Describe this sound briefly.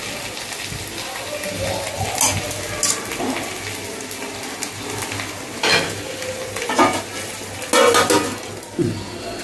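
Metal serving spoon scraping and clinking against a stainless steel kadai while potato fry is dished out: scattered clinks.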